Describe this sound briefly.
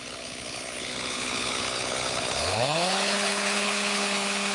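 Gas chainsaw cutting through a firewood log at full throttle.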